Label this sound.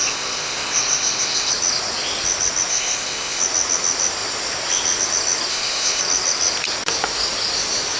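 insect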